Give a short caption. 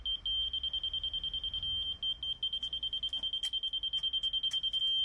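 Laser level receiver on a levelling staff beeping with a high pitch.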